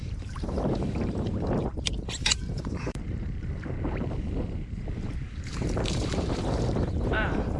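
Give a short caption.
Strong wind buffeting the microphone in gusts, with water sloshing around a kayak.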